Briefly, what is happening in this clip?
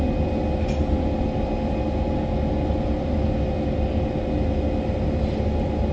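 Cabin of an SMRT C151 train standing at a station: a steady hum from the train's onboard equipment over a low rumble.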